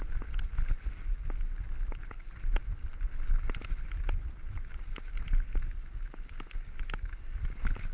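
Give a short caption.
Mountain bike rolling fast over a dirt and gravel road: tyres crunching on the gravel, frequent small rattles and knocks from the bike over the bumps, and a steady low rumble of wind and vibration on the rider's camera microphone.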